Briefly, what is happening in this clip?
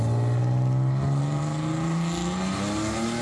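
Toyota Land Cruiser SUV engine revving up as it accelerates away.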